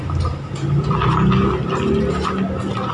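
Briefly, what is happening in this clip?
A Rottweiler eating dry kibble from a plastic bowl: irregular crunching and clicking as it chews and its muzzle pushes the pellets about in the bowl.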